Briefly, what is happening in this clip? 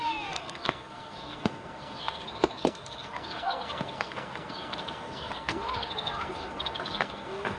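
Children's voices calling out wordlessly while they play on a garden lawn, with bird trills and scattered clicks, over a steady high tone that runs throughout.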